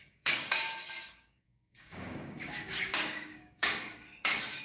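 Hand hammer striking a plastered masonry wall, chipping it away for water pipes. Several sharp blows, two close together near the start, a short pause, then a steady run about once every 0.7 s, each with a short metallic ring.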